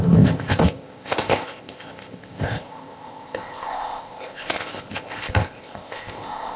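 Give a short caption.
A deck of oracle cards being shuffled by hand.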